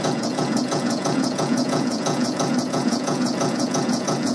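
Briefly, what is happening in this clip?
Decor two-color automatic rhinestone setting machine running a design, its head picking and placing hotfix stones with a rapid, even, unbroken mechanical clatter.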